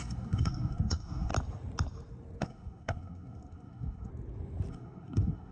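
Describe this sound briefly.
Hammer striking a snake tool (shingle nail remover) slid under asphalt shingles to drive out roofing nails.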